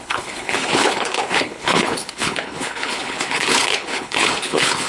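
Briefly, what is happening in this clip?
Fabric tool bag being opened and spread out by hand: irregular rustling and crinkling.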